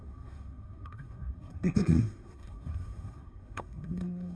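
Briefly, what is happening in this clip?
A few light clicks from plastic engine-bay parts and connectors being handled, over a steady low rumble.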